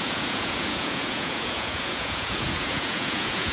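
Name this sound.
rushing noise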